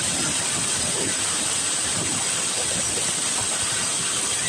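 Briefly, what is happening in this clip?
Sawmill band saw cutting a wooden plank lengthwise in repeated passes.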